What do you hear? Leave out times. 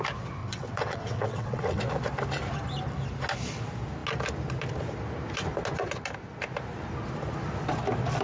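Metallic clicking and clinking of a ratchet and 10 mm socket snugging down the fasteners of a plastic engine cover, in short irregular runs of clicks.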